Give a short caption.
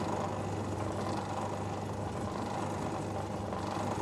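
Myford lathe running at about 300 RPM with a milling cutter in the spindle, cutting cleanly into a steel tool holder.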